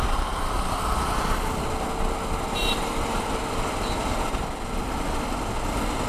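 Wind rushing over a helmet or bike-mounted microphone, with a motorcycle engine running steadily underneath while riding at city speed.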